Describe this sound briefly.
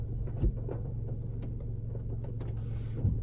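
Steady low hum inside a car's cabin, with a few soft knocks and taps scattered through it.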